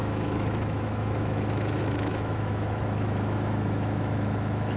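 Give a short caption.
A vehicle engine running steadily, a loud, unbroken low drone.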